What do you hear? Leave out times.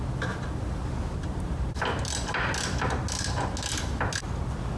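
Ratchet wrench clicking in short runs as the rear brake caliper's mounting bolts are run in on a BMW E30 325e, with metal tool clinks in between.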